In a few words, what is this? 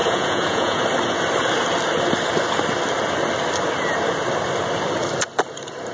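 ambient noise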